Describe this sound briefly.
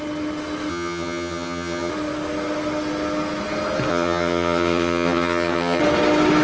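Czech class 362 electric locomotive (ES 499.1001) hauling passenger coaches on its approach.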